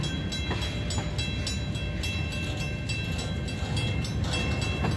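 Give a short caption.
Freight train of boxcars and a centerbeam lumber flatcar rolling steadily through a grade crossing, with a low rumble of wheels on the rails. Over it the crossing signal's bell rings steadily in rapid strokes.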